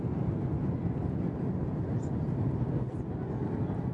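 Steady low roar of an Airbus airliner's jet engines and rushing air, heard inside the passenger cabin during the descent on approach to landing.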